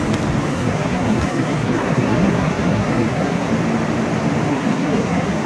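Steady ventilation noise of an indoor grow room: fans moving air, with a low hum underneath.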